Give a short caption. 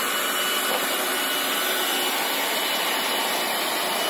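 Leister Twinny T hot-air wedge welder running as it travels along a pond-liner seam: its hot-air blower gives a steady hiss, with a thin, steady high whine over it.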